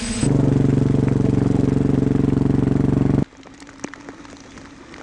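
An engine running steadily at one pitch for about three seconds, starting and stopping abruptly. It gives way to a much quieter stretch with scattered light clicks.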